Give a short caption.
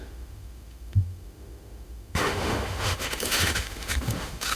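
A hand tool scraping and raking through loose privy-pit soil, with many irregular sharp clicks and clinks of grit and small debris.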